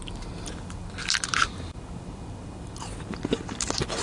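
A sharp, crunchy bite into a yogurt candy about a second in, followed by a brief flurry of crunching. After that come quieter, scattered mouth clicks of chewing close to the microphone.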